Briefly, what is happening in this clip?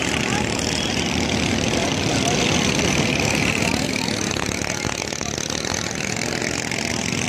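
Small long-shaft outboard motors on võ lãi boats running on the river, several at once, making a steady overlapping engine drone.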